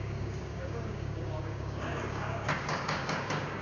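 A quick run of six or seven sharp knocks on a door, starting about halfway through, over a steady low mechanical hum.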